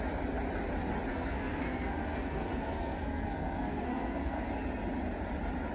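Autorack cars of a long freight train rolling past at a grade crossing: a steady noise of steel wheels on the rails.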